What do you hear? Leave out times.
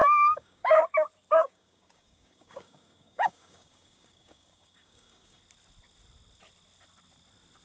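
Beagles baying on a scent trail in short, pitched yelps that come in bursts of a few quick calls.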